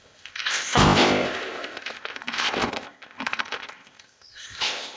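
Feed pellets poured from a container into an empty plastic feed bunk: a sudden rattling rush about a second in that tails off, a scatter of pellets afterwards, and a second pour near the end.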